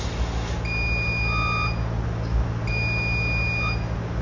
Soundscapes > Indoors
Meat cooler Alarm
I dont know why, but inside the Meat cooler, it makes this beeping while I do inventory audits. recorded with my iphone
alarm, appliances, refrigerator